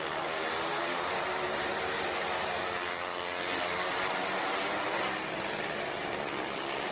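Engines of stunt vehicles running hard as they circle the wooden wall of a well of death, a continuous loud drone whose pitch sweeps down and back up about halfway through.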